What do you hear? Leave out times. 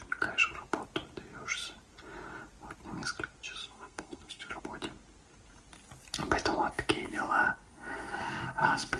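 A man speaking in a whisper, in short phrases with brief pauses.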